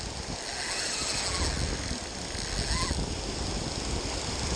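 Wind rumbling on the microphone over breaking surf. The rumble grows stronger about one and a half seconds in.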